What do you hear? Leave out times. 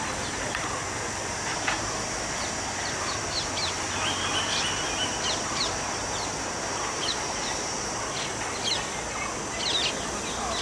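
Birds chirping and calling over a steady high hiss of rural background ambience.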